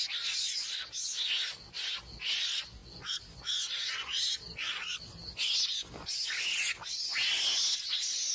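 Javan mongoose calls, played as a hunting lure: loud, raspy, hissing screeches in quick succession, broken by short pauses.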